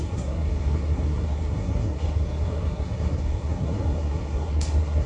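Steady low rumble of a superyacht's engines running at slow manoeuvring speed, with one faint click near the end.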